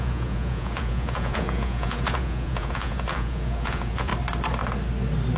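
Irregular light clicks and taps, like typing, over a steady low hum.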